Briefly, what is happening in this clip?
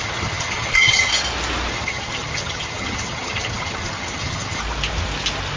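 Steady patter of rain, with scattered knocks and clinks of spoons against an enamel bowl as milk is poured into flour and the dough is stirred by hand.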